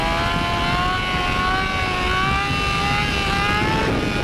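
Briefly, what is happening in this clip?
Yamaha YZF-R6 inline-four engine running at steady cruising revs under way.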